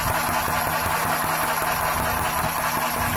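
Gizmobaba GB202 handheld sewing machine running and stitching through cloth: a steady motor whir with a fast, even ticking of the needle. With its needle screw tightened, the stitches are coming out even.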